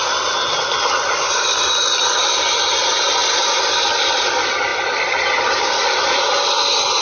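1/14-scale full-metal hydraulic RC model of a CAT 330F excavator working: the steady whine of its hydraulic pump, with metallic rattling and scraping as it digs hard soil.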